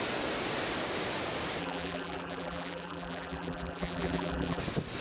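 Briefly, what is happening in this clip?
Large storm waves breaking on a rocky shore: a continuous wash of crashing surf and churning foam.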